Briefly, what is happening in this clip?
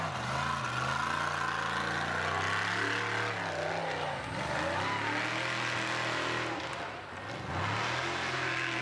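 Mud bog race truck's engine revving hard through the mud pit, its pitch falling and climbing again several times as the throttle is worked.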